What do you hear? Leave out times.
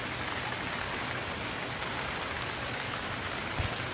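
Steady rain falling, an even hiss.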